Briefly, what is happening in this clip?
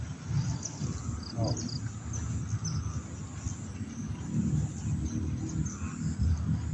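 Outdoor ambience.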